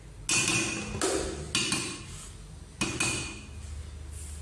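Four sharp metallic clanks with a short ring: a metal spoon knocking against a large metal cooking pot while korma is spooned in.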